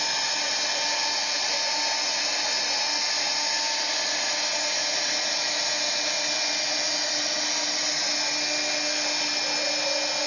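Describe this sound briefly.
Homemade CNC router carving wood: the spindle cutting steadily with a constant high whine, under the rush of dust extraction pulling chips through the hose at the cutter.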